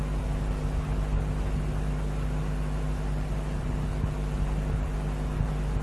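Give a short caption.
Steady low hum with a constant hiss underneath, unchanging throughout.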